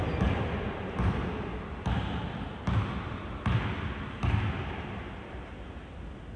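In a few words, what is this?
basketball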